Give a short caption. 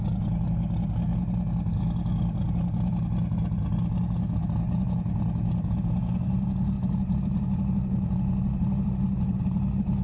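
Twin-turbo engine of a 1963 Chevy Nova SS drag car idling steadily.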